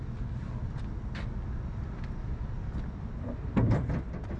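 Steady low outdoor rumble of wind and traffic, with a few short knocks and clatters; the loudest come about four seconds in.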